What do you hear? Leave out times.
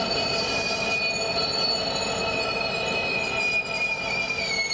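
Freightliner Class 66 diesel locomotive and its train of hopper wagons rumbling past.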